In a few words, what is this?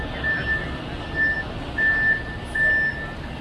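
backup alarm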